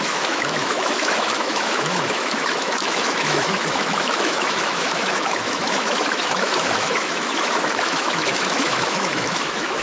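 Shallow freestone stream rushing and gurgling over rocks in a riffle, a steady rush of water close to the microphone.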